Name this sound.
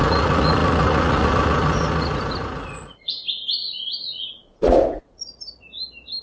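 machine drone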